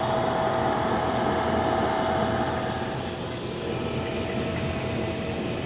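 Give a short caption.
Night insects trilling steadily in a high continuous chorus.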